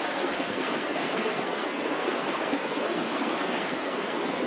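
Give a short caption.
Shallow river riffle, water rushing steadily over stones.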